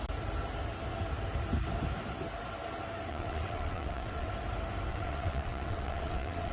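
Steady rumbling drone and wind noise on the open deck of a cruise ferry under way, with a faint steady hum above it. About six and a half seconds in, it cuts off suddenly and gives way to a quieter, steady rumble.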